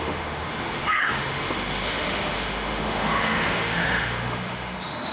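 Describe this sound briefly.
Outdoor park ambience with wild birds calling.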